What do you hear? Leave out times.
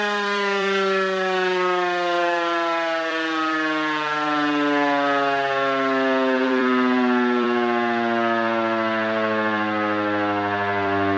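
Siemens Fm Si 41 electromechanical air-raid siren sounding the "Probe" test signal.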